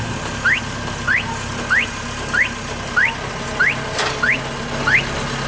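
An engine running at a low, steady idle, with a short rising chirp repeating about every two-thirds of a second over it. There is a single sharp knock about four seconds in.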